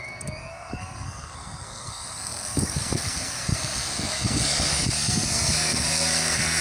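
SAB Goblin 570 electric RC helicopter spooling up on the ground: a whine rising in pitch, then the rotor settling into a steady low hum that grows louder toward the end, with irregular low thumps.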